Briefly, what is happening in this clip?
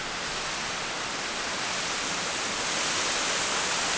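Shallow river water rushing over a small cascade in the riverbed.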